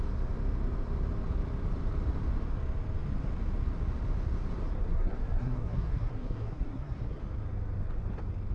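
A KTM 390 Adventure's single-cylinder engine running steadily at moderate road speed, with steady wind and road noise over it.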